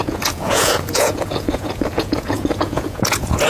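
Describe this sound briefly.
A person biting and chewing cooked waxy (glutinous) corn on the cob, with irregular soft crunches of kernels coming off the cob and moist mouth sounds.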